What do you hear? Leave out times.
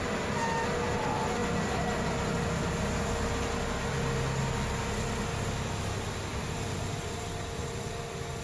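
DB class 110 electric locomotive hauling regional passenger coaches past at close range.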